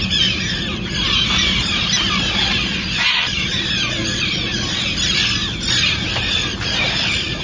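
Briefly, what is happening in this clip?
A large flock of seabirds circling over shallow water and calling all at once, a dense, unbroken chatter of high squealing cries. There is a single sharp knock late on.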